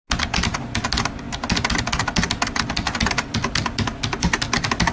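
Rapid computer-keyboard typing clicks, irregular and about ten a second, starting abruptly out of silence about a third of a second in.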